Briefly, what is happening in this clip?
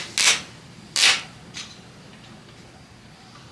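Handling noise from a Samsung Galaxy S24 Ultra and its S Pen.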